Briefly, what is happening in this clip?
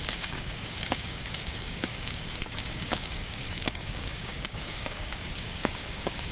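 Wood campfire crackling and popping under a pot of meat simmering in liquid.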